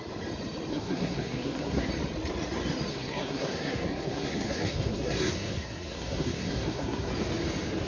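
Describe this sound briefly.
Freight train of tank cars and covered hoppers rolling past at speed close by: a steady loud rumble of steel wheels on rail, with sharp clicks and clatter as wheels cross rail joints.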